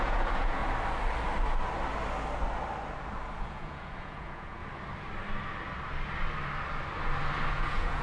Rissen, Hamburg, Deutschland - Traffic
Traffic rushing in and out the city
Hamburg, Germany, 6 February 2016